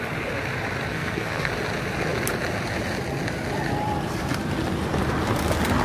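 Steady outdoor background noise: a low rumble with a hiss over it, growing slightly louder, with a few faint clicks.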